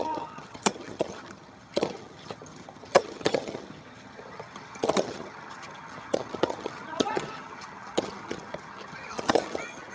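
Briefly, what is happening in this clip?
Rackets hitting rubber soft-tennis balls in rallies: a run of sharp pops, irregular and sometimes overlapping, coming from players on several courts at once.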